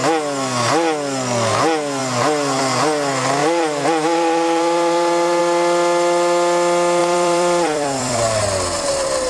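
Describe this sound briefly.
Small racing minibike engine blipped in quick revs on the grid.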